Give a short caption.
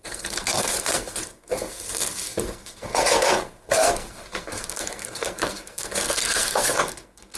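Plastic shrink wrap and a cardboard hobby box being torn open and foil trading-card packs crinkling as they are handled and a pack is ripped open, in irregular bursts.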